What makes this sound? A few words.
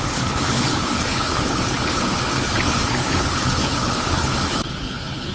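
frying oil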